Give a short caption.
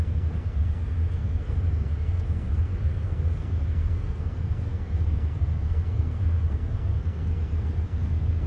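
Steady low rumble of a moving car, road and engine noise.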